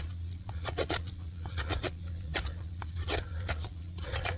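A JXE JXO Cavalry knife's 420HC steel blade shaving and scraping a wooden stick by hand: a series of short, sharp strokes at an uneven pace, about one or two a second.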